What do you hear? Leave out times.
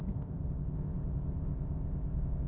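VW Golf GTD's 2.0 TDI four-cylinder diesel on the move: a steady low drone of engine and tyre rumble.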